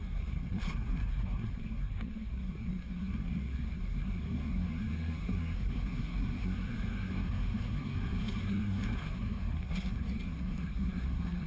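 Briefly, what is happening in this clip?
Car engine running steadily under load as the vehicle climbs a steep mountain road, heard from inside the cab.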